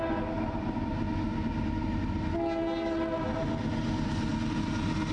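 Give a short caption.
Air horn of a Union Pacific GE AC4400CW diesel locomotive leading a coal train, sounding steadily as the train approaches and growing louder.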